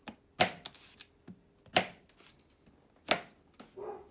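A kitchen knife slicing through a banana, the blade knocking down onto a paper plate on the countertop with each cut: a run of sharp knocks with softer ticks between, the last two close together near the end.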